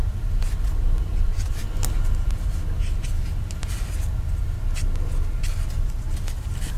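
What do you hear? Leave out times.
Copic alcohol marker nib drawing thin strokes on paper: many brief strokes in quick succession.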